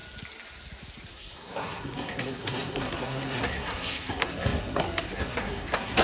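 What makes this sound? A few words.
footsteps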